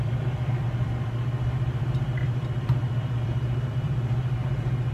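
Steady low background hum, like a machine or ventilation running, with a faint click about three seconds in.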